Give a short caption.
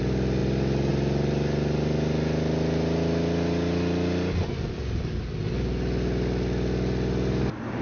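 Porsche 930 Turbo's 3.0-litre turbocharged flat-six engine pulling hard through the gears.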